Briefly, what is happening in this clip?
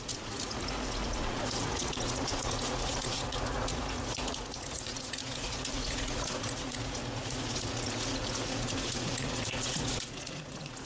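Tap water running into a stainless-steel sink while an Amazon parrot bathes under it, flapping its wings and splashing, with many small splashes over the steady run of water.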